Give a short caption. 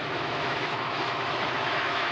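Several diesel freight locomotives working hard upgrade, their engines running loud and steady under heavy load.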